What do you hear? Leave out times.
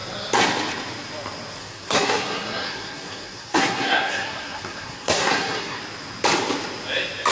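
Tennis rally: a ball struck back and forth by rackets.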